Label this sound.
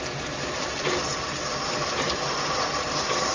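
lathe drilling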